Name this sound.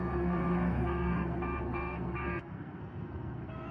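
truck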